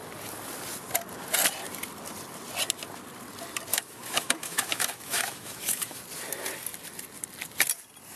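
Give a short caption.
Irregular metallic clinks and rattles from a mud-covered bicycle pulled out of a canal as it shifts on the stone quay.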